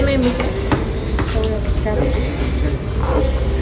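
A mug pressing and mashing grilled tomatoes in a bowl, with a few light knocks against the bowl. Voices talk in the background over a steady low rumble.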